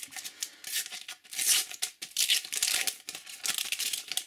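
Shiny Panini sticker packet being torn open by hand, crinkling and ripping in a couple of loud bursts around the middle.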